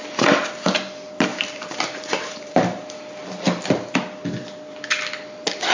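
Trading card packs and a cardboard mini box being handled on a tabletop: a string of sharp taps and clacks, then a rustle of packaging near the end.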